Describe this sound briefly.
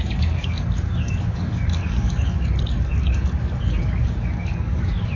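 An opossum chewing and smacking on its food.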